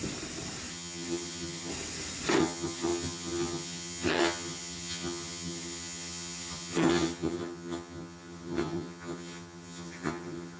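A poodle puppy playing with a frozen teething ring on a hardwood floor: the ring knocks and skids on the boards amid light tapping and scuffling, with three louder sharp knocks about two, four and six and a half seconds in.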